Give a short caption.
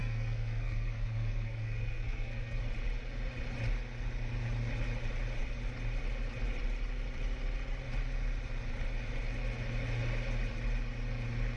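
Suzuki GSX-R1000R's inline-four engine running through an aftermarket exhaust while the bike cruises at a steady speed. The engine note holds steady.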